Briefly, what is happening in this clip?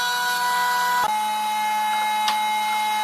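Industrial thickness planer running and planing wooden boards: a steady, high machine whine whose pitch shifts to a new level a few times, with a few faint knocks.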